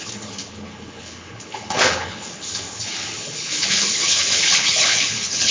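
A sharp knock about two seconds in, then a kitchen tap running into a steel sink as hands are washed under the stream.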